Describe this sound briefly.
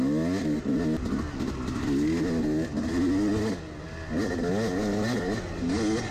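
Yamaha 250 two-stroke dirt bike engine revving up and down as it is ridden on a trail, its pitch rising and falling over and over with the throttle and the gear changes.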